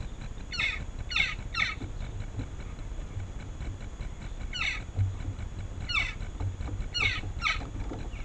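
Short, sharp calls from crow-family birds: seven faint calls, three close together early, two single ones in the middle, and a pair near the end.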